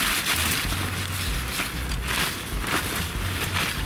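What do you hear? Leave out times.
Coated Oxford tent fabric rustling and swishing in several brief bursts as it is pulled up and gathered around the folded tent poles, over a steady low rumble.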